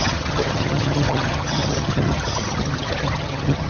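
Water sloshing and splashing against the side of a fishing boat as a hooked brown trout swirls at the surface alongside, with wind on the microphone. There is a sharp knock about a second in.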